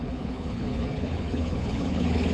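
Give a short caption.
City bus driving past close by.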